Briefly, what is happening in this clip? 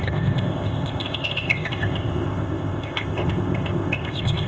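Bald eagles trilling.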